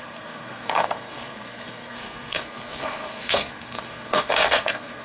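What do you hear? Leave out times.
Irregular sharp clicks and clacks of a ratcheting coax crimp tool being squeezed and handled, crimping the ferrule of a PL-259 connector onto the coax. About a dozen separate clicks, some in quick clusters.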